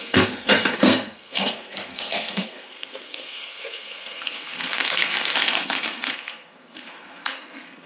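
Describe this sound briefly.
Mugs, teaspoons and sachets clinking and rustling on a tea tray as a hot drink is made.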